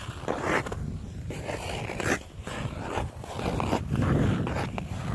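Ice skate blades scraping and gliding over frozen pond ice in a series of uneven strokes, each a rasping hiss, with a low rumble underneath.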